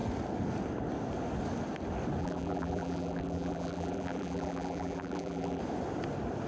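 Portable gas camping stove burning on a high flame under a frying pan, a steady rushing noise with scattered small pops and ticks.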